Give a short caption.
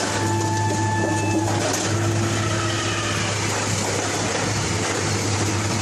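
Engine of a crawler-mounted track-laying machine running steadily as it lays concrete sleepers.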